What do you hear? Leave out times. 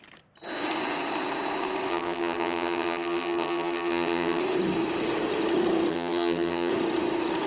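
Mini lathe running with a steady motor whine.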